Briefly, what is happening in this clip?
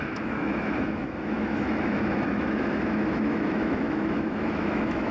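Airbus A330-200 jet airliner landing: steady jet engine noise on the approach.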